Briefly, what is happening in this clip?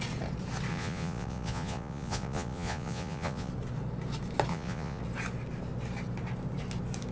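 Stiff plastic blister packaging of a Pokémon card pack being worked open by hand: scattered crackles and clicks of the plastic.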